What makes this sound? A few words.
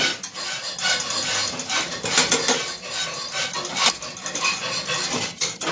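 hand tools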